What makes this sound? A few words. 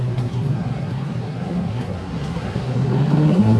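traffic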